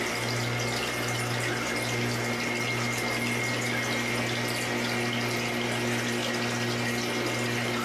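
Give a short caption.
Saltwater reef aquarium's water circulation and pump running: a steady rush of moving water over a low, even hum.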